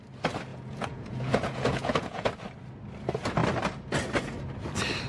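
Cardboard box of frozen Bagel Bites knocking and scraping against a metal shelf in irregular clatters as it is forced into a space too small for it, over a steady low hum.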